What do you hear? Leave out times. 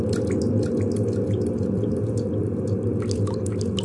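Water-drip soundscape: many scattered water drops falling irregularly over a steady low rumble.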